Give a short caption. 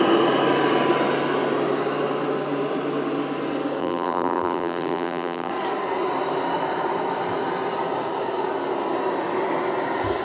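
SwitchBot K10+ Pro mini robot vacuum running, a steady whir of its suction motor and brushes.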